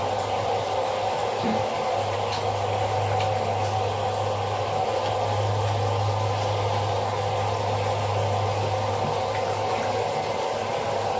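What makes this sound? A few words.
running water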